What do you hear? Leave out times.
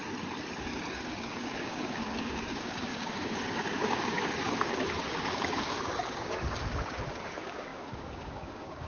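Small rocky creek running over boulders.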